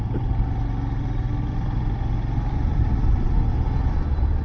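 Royal Enfield Himalayan's single-cylinder engine running steadily on the move, a low hum under road noise.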